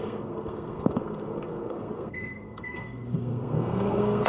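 Countertop microwave oven: two short keypad beeps as it is set, then it starts running with a low steady hum. A sharp click just before the end.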